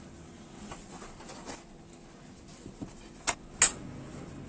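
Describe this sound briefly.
A long thin rolling pin working a thin sheet of dough wrapped around it on a board: soft rubbing and rolling.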